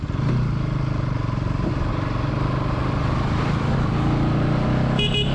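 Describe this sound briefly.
Motorcycle engine running on the move, its pitch rising and falling with the throttle.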